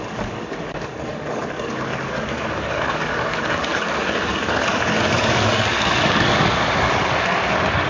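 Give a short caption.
Prewar American Flyer O gauge tinplate train running on steel T-rail track.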